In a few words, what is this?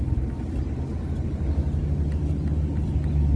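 car engine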